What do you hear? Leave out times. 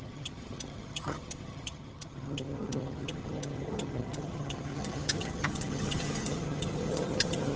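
Engine and road noise inside a Toyota AE111 Corolla Levin's cabin, from its 1.6-litre four-cylinder.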